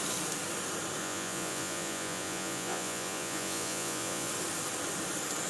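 Pork neck grilling on a wire grate over a gas burner: a steady sizzling hiss from the meat and the flame.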